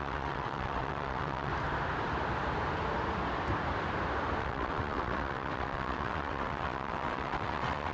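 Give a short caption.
Road traffic: a steady hum, with a motor vehicle passing close by.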